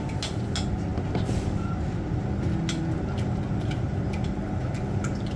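Eggs being beaten with a utensil in a stainless steel bowl for scrambled eggs: wet stirring with scattered light clicks, over a steady low hum.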